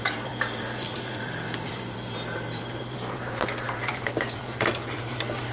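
Scattered light clicks and taps over a steady low hum, with one sharp click about three seconds in and a quick run of clicks just before five seconds.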